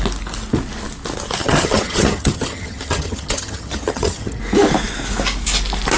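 Clear plastic shrink-wrap film being torn open and peeled off a cardboard box, crinkling and crackling irregularly.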